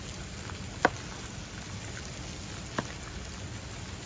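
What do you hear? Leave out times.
Meat sizzling in a frying pan on a portable gas stove, a steady hiss.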